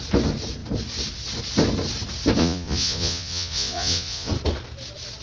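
Scrubbing strokes by hand on a metal bunk-bed frame: a rough, rasping hiss with a few irregular knocks, cutting off suddenly at the end.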